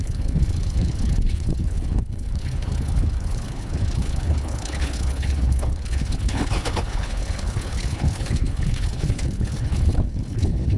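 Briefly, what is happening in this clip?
Riding noise of a bicycle on a city street: a steady low rumble with rattling and a few sharp knocks.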